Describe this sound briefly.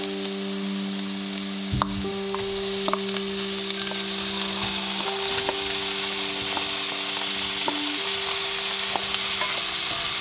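Chopped green onion and garlic sizzling in oil in a frying pan while a wooden spatula stirs and scrapes them.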